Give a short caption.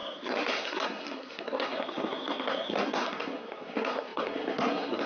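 Fireworks going off: a quick, irregular series of sharp bangs and pops over a steady crackle, with high whistles from the shells now and then.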